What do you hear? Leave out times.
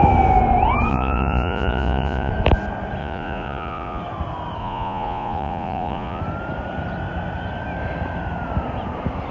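Ambulance siren wailing as the ambulance drives away.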